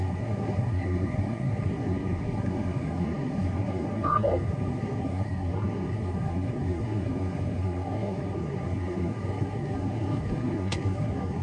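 John Deere combine running steadily while cutting wheat, heard from inside the cab: a constant low drone with several steady tones over it. A couple of short blips sound about four seconds in, and a single click near eleven seconds.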